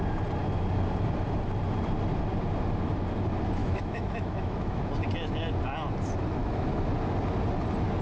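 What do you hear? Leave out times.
Hino tow truck's diesel engine and tyre noise heard inside the cab at highway speed: a loud, steady low drone.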